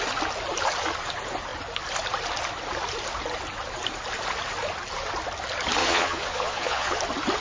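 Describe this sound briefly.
Steady sound of running water, like a trickling stream, with an even, fluttering hiss and no pauses.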